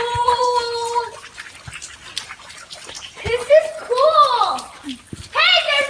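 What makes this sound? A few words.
voice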